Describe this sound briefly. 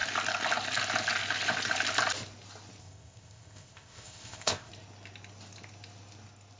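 Belyashi, meat-filled yeast-dough pies, sizzling and crackling as they deep-fry in hot vegetable oil in a pan.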